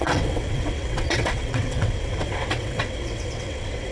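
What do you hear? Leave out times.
Light clicks and knocks of plastic and metal parts as an angle grinder sliding stand is handled.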